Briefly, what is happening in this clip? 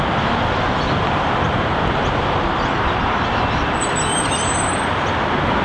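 Steady roar of road traffic mixed with a container freight train rolling across a river bridge.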